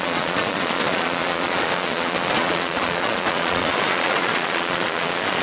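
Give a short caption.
Heavy surf from a typhoon swell breaking and washing in: a loud, continuous rush of water, with wind on the microphone.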